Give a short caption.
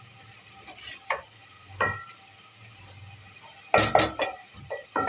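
Wooden spoon stirring masala as it fries in an aluminium pot, scraping and knocking irregularly against the pot's sides and rim so the pot rings briefly after each knock.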